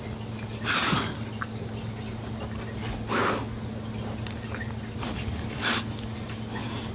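Golden retriever blowing short breaths out through its nose, three times: the first, about half a second in, is the loudest, and the last is brief and sharp. A faint steady low hum lies underneath.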